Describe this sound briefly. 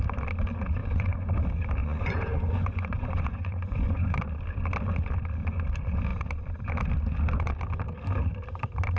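Mountain bike ridden over a rocky trail, heard through a handlebar-mounted camera: a steady low rumble of wind and vibration on the microphone, with constant irregular rattling and clatter from the bike jolting over rocks.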